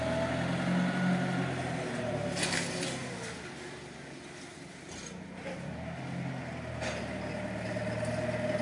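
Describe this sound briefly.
Linde diesel forklift engine running and revving up and down repeatedly as the truck manoeuvres and lifts, with a whine that rises and falls along with the revs.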